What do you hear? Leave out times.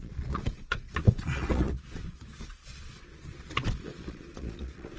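A long train rolling past.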